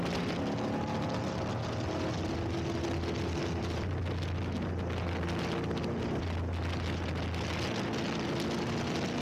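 Ford GT40 MkII replica race car's engine running on track at a fairly steady pitch, heard through its extra track mufflers, under heavy wind noise on the microphone. The wind noise cuts off abruptly just before the end.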